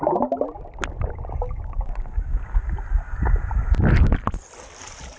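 Lake water heard from underwater: a muffled, low churning rumble with bubbling and scattered sharp clicks. It swells loudest about four seconds in, then drops quieter.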